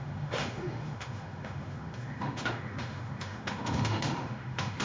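Scattered light clicks and taps of a slotted spatula against the pan as a chapathi is turned and pressed down while it cooks, with a quick cluster of taps in the second half, over a faint low hum.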